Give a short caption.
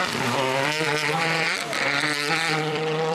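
Rally cars passing one after another at racing speed: engines revved hard, pitch climbing and dropping sharply with each gear change over several separate passes, including Renault Clio rally cars.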